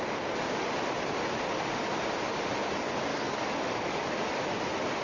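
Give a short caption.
River rapids rushing over rocks: a steady, unbroken wash of flowing water.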